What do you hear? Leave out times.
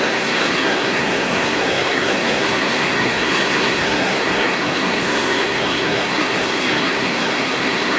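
Florida East Coast freight train's hopper cars rolling steadily past: a constant rush of wheel-on-rail noise with faint high ringing tones running through it.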